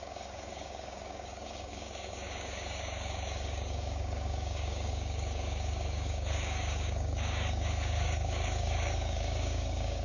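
Steady low hum, growing gradually louder, from a KYG-SE905 model Stirling engine running under a gas torch flame. The engine gives no mechanical rattle.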